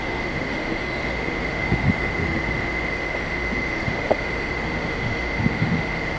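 Steady background hiss with a faint, constant high-pitched tone running through it, broken by a few soft low bumps and one small click about two-thirds of the way through, typical of a camcorder being handled while it pans.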